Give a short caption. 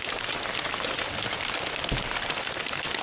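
Steady rain falling, with many individual drops ticking close by.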